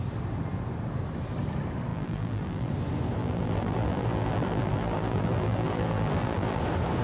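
Aircraft engine drone, steady and slowly growing louder, with a faint, wavering high whine above it.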